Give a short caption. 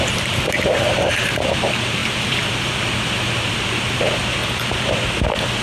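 Small clicks and crunches of someone eating and picking candy off a plate.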